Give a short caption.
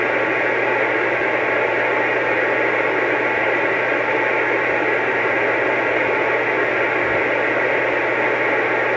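Steady static hiss from a CB radio's speaker, the band noise of an open receiver with no station talking, cut off above and below like radio audio, over a faint low hum.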